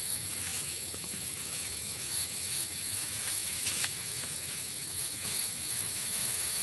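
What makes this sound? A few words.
insects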